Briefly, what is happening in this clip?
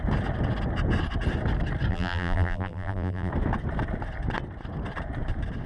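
GT DHi downhill mountain bike rolling fast over rough dirt singletrack: a loud rumble of tyres and wind on the microphone, with sharp rattling clicks as the bike jolts over bumps.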